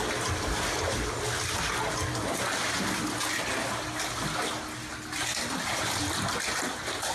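Electric boat lift motor humming steadily as it lowers a boat on its cradle, with water trickling and splashing around the hull.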